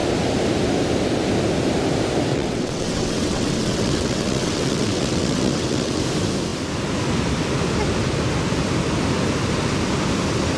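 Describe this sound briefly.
Large waterfall rushing loudly and steadily, a heavy river torrent crashing down over a rock ledge.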